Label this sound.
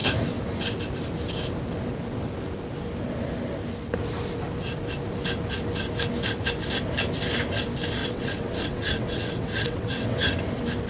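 knife scraping skin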